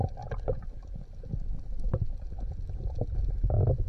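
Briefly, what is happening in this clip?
Underwater sound picked up by a diver's camera: muffled water noise with a faint steady hum and scattered sharp clicks and knocks.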